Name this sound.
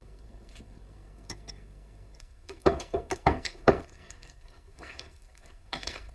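taps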